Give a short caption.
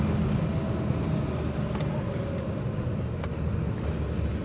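A vehicle's engine running at low speed, heard from inside the cab during a slow turn.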